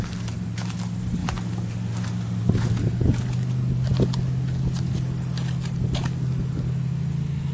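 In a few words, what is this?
mechanical hum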